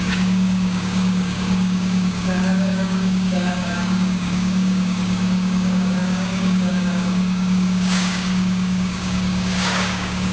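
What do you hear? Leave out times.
Lada Granta Sport's freshly rebuilt engine idling with a steady, even note.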